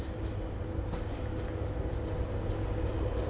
Dobšinského, Bratislava, Slovakia - Trains at Bratislava Main Station
Night express train entering Bratislava Main Station.